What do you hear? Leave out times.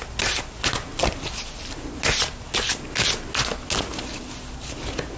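A deck of oracle cards being shuffled by hand.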